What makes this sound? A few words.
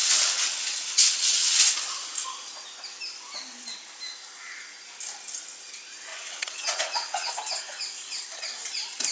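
bird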